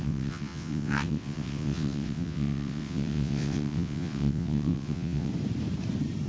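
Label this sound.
wind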